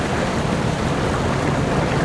朗島村, Ponso no Tao - On the coast
On the coast, Sound of the waves
Zoom H6+Rode NT4